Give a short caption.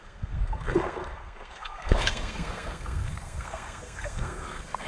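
Shallow water sloshing and lapping with small scattered splashes, over a low wind rumble on the microphone.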